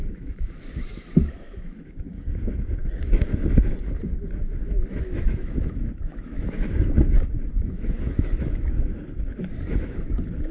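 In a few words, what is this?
wind and water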